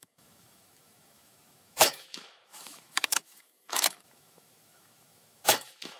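Suppressed 300 Blackout bolt-action rifle firing subsonic S&B 200-grain rounds, two quiet shots about one and a half seconds in and near the end. Between them the bolt is worked, with two short metallic clacks.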